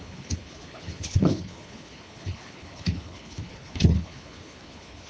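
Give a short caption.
A fox snatching a dead mouse and moving about on a straw-strewn floor: scattered short knocks and rustles.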